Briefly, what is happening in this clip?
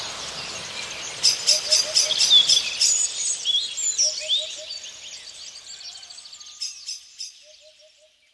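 Birds chirping and trilling in quick runs of high notes.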